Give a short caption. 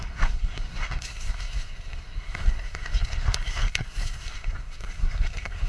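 Downhill mountain bike ridden fast down a dirt forest trail, heard from a camera on the rider: tyres rolling over dirt and leaves, the bike rattling and knocking over bumps, and wind rumbling on the microphone.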